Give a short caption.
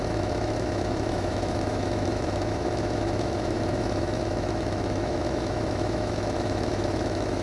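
A 50 W CO2 laser cutter running a job in MDF: a steady hum and whir of the machine and its fume extractor.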